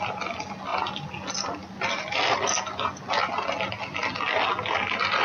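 Rustling and handling noise of cross-stitch fabric being folded and moved close to the microphone, in irregular bursts, louder about two and a half seconds in and again near the end.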